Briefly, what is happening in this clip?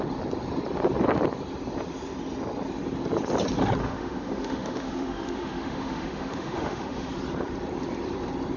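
Steady engine and road noise of a moving road vehicle heard from inside.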